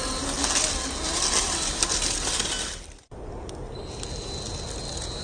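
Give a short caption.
A 1/10 scale RC rock crawler with a 2200kv brushless motor crawling slowly over rock and dry pine needles: a motor whine that rises and falls with the throttle, a steady thin high whine, and the crackle and scrape of tyres on the ground.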